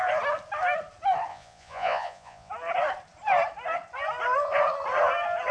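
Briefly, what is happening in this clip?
A pack of rabbit-hunting dogs in full cry, many voices baying and yelping over one another without a break as they run a freshly jumped rabbit.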